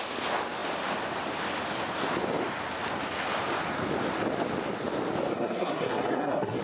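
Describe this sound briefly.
Sea water rushing and splashing along the hull of a moving boat, with wind buffeting the microphone.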